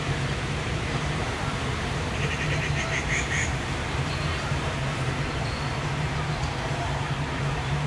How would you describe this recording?
From the three smokestacks sculpture at the moat park, a group of teenagers can just be heard talking as they wait for a bus. Waterfowl are also nearby. A man bangs pots, while cleaning them outside, at the yakiniku barbecue restaurant across the street. Stereo mics (Audiotalaia-Primo ECM 172), recorded via Olympus LS-10.